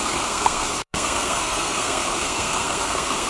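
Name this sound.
stream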